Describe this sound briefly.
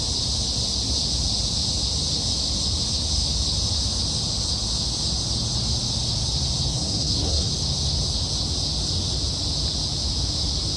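Steady high-pitched chorus of insects, unbroken throughout, over a low steady rumble.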